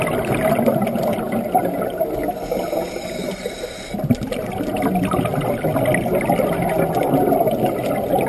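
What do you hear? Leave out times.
Scuba regulator exhaust bubbles, heard underwater, with a few brief lulls between breaths.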